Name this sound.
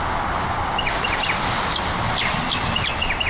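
bird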